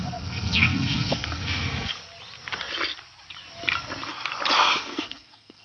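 Close-up eating sounds: a man chewing and slurping mouthfuls of fatty sliced pork in chili-garlic sauce, heard as several short, wet bursts with quiet between them.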